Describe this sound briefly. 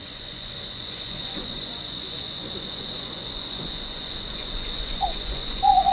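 Crickets chirping at night.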